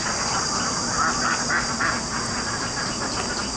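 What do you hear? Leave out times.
Ducks quacking in short repeated bunches over a steady high hiss.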